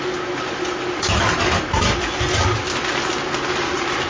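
Food sizzling in a hot wok, with loud crinkling and rattling of a plastic bag of frozen vegetables being handled and poured into the pan about a second in.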